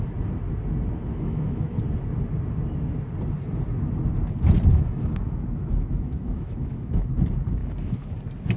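Steady low road and engine rumble heard from inside a moving car, with one louder thump about halfway through.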